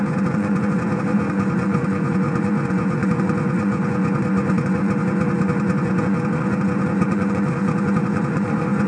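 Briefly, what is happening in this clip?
1974 John Deere 300 snowmobile's Kohler 295 two-stroke engine idling steadily.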